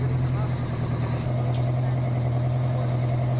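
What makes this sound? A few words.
truck engine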